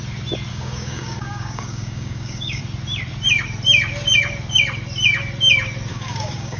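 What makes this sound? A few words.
bird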